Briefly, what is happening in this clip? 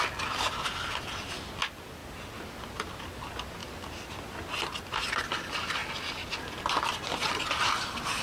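Paper and card being handled, folded and pressed flat: intermittent rustling and crinkling with scattered light clicks.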